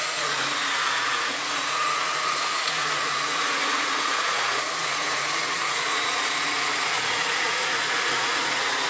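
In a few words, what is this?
chainsaw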